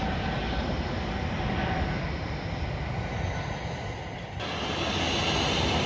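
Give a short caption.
Jet airliner taking off, engines at full thrust.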